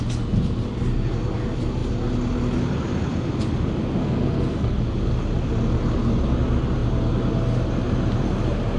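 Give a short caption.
A steady low motor drone over outdoor background noise.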